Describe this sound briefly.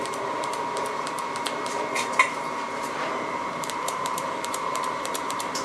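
TIG welding arc on steel square tubing, a steady buzz with a thin constant whine and scattered small crackles.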